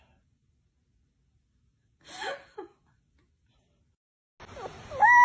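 A puppy howling: one long, steady howl that swoops up at its start and then holds, beginning in the last second over a background hiss. Earlier, about two and a half seconds in, a brief soft whimper-like sound.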